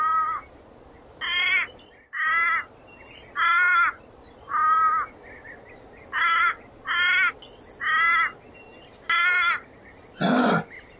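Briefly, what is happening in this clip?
An animal calling over and over.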